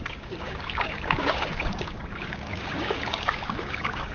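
Water splashing and lapping around a sea kayak moving through the water: a dense, irregular patter of small splashes.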